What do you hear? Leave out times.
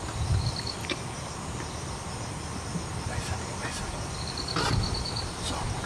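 Field ambience from a tourist's wildlife video.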